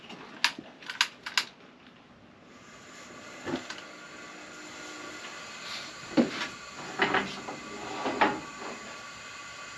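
Gas stove burner being lit: about four quick igniter clicks, then the propane burner catches and hisses steadily, with a few louder knocks over it.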